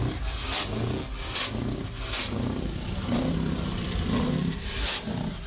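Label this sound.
footsteps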